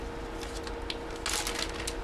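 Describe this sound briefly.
Plastic packaging crinkling and rustling as a folded jersey is handled, with scattered sharp crackles, two louder than the rest. A steady low hum runs underneath.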